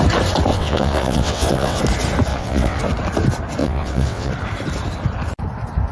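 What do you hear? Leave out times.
Hoofbeats of a horse cantering and trotting on grass turf, a run of dull thuds.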